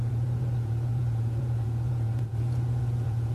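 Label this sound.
hum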